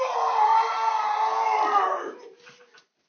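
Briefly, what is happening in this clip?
A man's loud vocal imitation of a lion's roar.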